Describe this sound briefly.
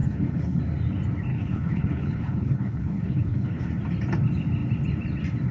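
Outdoor ambience under a gathering thunderstorm.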